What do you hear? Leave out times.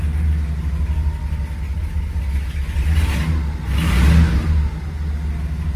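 Ford 390 cubic-inch V8 started cold.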